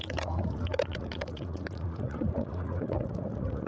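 Motorcycle engine running steadily while riding through rain on a wet, muddy road, mixed with the hiss of rain and splashing water and many scattered sharp ticks.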